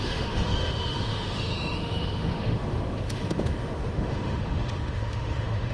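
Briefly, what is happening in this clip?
Wind and road noise of a moving bicycle as picked up by its ride camera: a steady low rumble of wind on the microphone and tyres rolling on asphalt.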